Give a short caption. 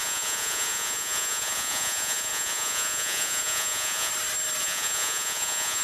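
Homemade leaf blower running at full power.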